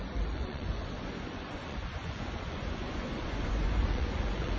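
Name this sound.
river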